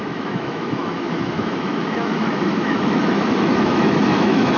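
Class 90 electric locomotive and its passenger coaches approaching along the platform. The wheels rumble on the rails and the sound grows steadily louder as the train nears.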